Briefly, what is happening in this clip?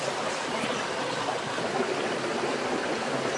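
Shallow rocky stream running steadily, water rushing and trickling over stones.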